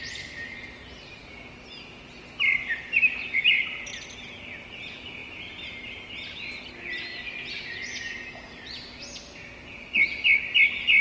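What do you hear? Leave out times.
Birds singing.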